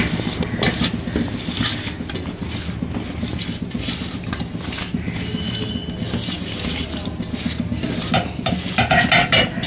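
A hand mixing small raw fish in a wet turmeric coating in a stainless steel bowl: faint wet squelching with soft clicks as the fish and fingers touch the bowl, a little louder for a moment near the end.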